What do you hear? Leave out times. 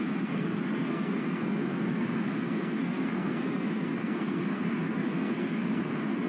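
Steady, even rushing noise on an outdoor webcam microphone, with no splashes or other separate sounds standing out.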